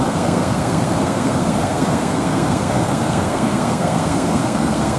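Steady rushing roar of white-water river rapids.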